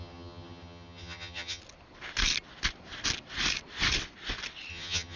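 Action camera scraping and crunching against snow, with the lens pushed into it: a steady hiss at first, then about ten sharp knocks and scrapes, the loudest about two seconds in.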